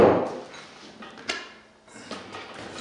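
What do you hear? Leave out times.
Knocks and clatter of parts being handled on a workbench as a large rubber-tyred wheel is taken off the axle hub of a 1/5-scale RC monster truck.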